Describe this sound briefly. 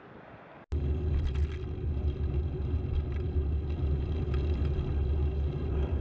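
Loud, steady low rumble of wind buffeting a bicycle-mounted camera's microphone, with road and traffic noise, as the bike is ridden along a road.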